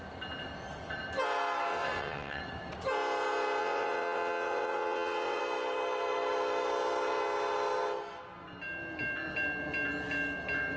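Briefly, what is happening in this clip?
Freight train's diesel locomotive air horn sounded in a series of long and short blasts.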